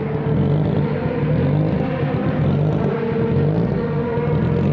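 Rally car's engine running at idle while waiting at the start line of a hillclimb, a steady low note with slight rises and falls in revs.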